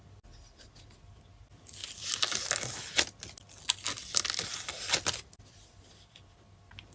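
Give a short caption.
Hands crinkling and rustling clear plastic photocard sleeves and peeling sticky tape while packing photocards.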